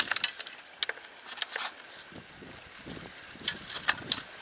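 Scattered knocks and taps on a small boat's deck as a freshly netted sheepshead is handled in the landing net, with a cluster of sharper taps near the end.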